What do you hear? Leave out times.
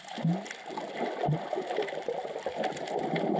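Water gurgling and sloshing against the microphone.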